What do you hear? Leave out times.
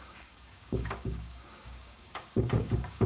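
A wax-loaded pad being rubbed briskly over a pine tabletop, working wax into the wood. It comes in bouts of quick back-and-forth strokes with short pauses between them.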